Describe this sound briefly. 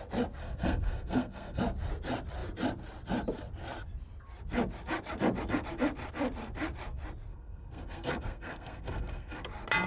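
Japanese pull saw cutting through timber decking boards to trim them flush, a run of quick, even rasping strokes.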